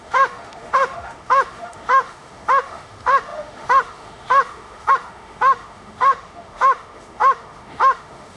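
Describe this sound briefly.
Protection dog doing the hold and bark at the blind.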